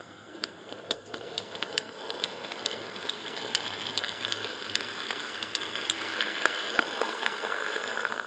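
Model railway train, a small diesel shunter hauling a rake of goods wagons, rolling along the track with a steady running rumble and sharp wheel clicks about twice a second, growing louder as it passes close by. The sound cuts off suddenly near the end.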